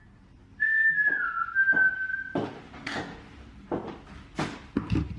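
A person whistling one clear note that steps down slightly to a lower held note, lasting about two seconds, followed by a run of knocks and thuds.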